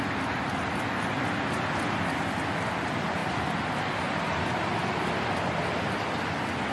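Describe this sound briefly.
Steady din of heavy construction machinery: diesel engines of excavators and dump trucks running, with faint engine tones rising and falling over an even mix of noise.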